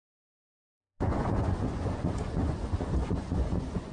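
Thunder rumbling with rain, cutting in suddenly about a second in after dead silence: a deep rumble with crackles over it.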